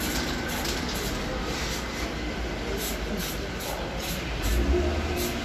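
Aerosol spray-paint can hissing as a bicycle frame is sprayed, with a steady low rumble underneath.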